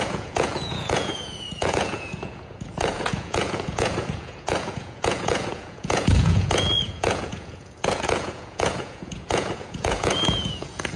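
Aerial fireworks going off in a rapid string of sharp bangs, about two a second, with a heavier low boom about six seconds in. Several short whistles sound among the bangs, one of them falling in pitch near the start.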